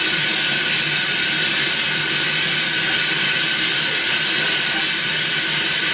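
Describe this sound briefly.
Steam locomotive letting off steam.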